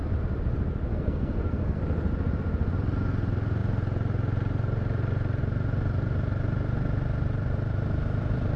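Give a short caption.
Motorcycle engine running steadily under way, with road and wind noise.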